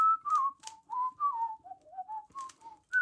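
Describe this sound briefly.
A person whistling a wandering tune.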